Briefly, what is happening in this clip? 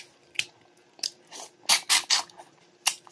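A person chewing prawn curry and rice, with irregular mouth smacks and clicks throughout.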